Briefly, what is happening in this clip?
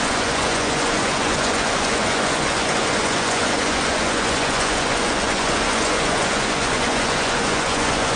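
Steady rain falling, an even hiss of many drops with faint scattered individual drop ticks and no change in intensity.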